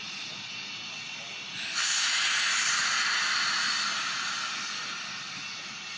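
Steam locomotive, Strasburg Rail Road 2-10-0 Decapod No. 90, letting off a sudden burst of steam about two seconds in: a loud hiss that dies away slowly over the next few seconds, over a faint steady hiss.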